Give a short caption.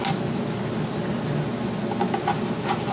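Kitchen knife slicing thin cuts into a large raw potato: faint crisp cuts and clicks at irregular intervals over a steady low hum.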